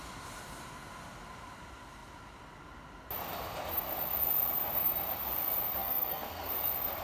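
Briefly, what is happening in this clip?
Trains passing on a city railway: a steady rumble of wheels on rail with a high, held squeal-like tone.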